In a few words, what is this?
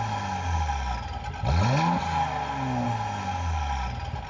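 car exhaust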